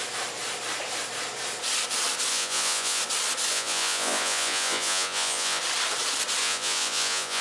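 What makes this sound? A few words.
rag rubbing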